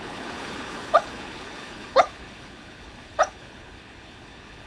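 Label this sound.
dog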